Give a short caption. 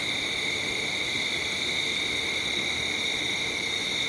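Steady chorus of night insects: an unbroken high trilling at two pitches that holds level throughout.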